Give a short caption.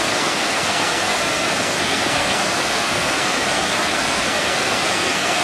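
Steady rushing of the Kravica waterfall on the Trebižat river, its water falling over tufa ledges into the pool.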